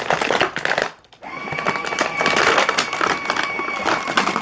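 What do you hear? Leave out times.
Crinkling and crackling of cardboard and plastic toy packaging being handled, mixed with the clicking and clattering of small plastic toy pieces.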